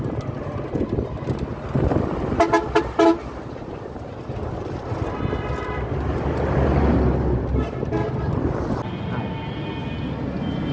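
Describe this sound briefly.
Street traffic with vehicle horns honking.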